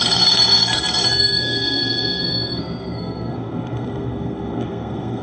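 A Nokia 6650 Fold ringtone played through a Nokia 130's small speaker: a bright, bell-like burst of several high tones that starts just after the beginning and lasts about a second and a half. A few of the tones ring on and fade out over the next two seconds. Near the end the next ringtone begins.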